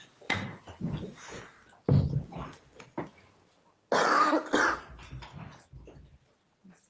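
A few coughs and throat-clearing sounds in a room, the loudest about halfway through, with a sharp click about half a second in.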